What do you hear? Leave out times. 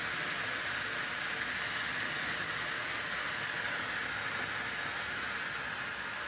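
Black Cat Firestix stick fountains burning, a steady hiss of flame and sparks.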